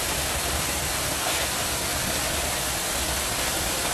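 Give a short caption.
Kitchen faucet running steadily, its stream of water splashing onto the bottom of an empty stainless steel sink basin.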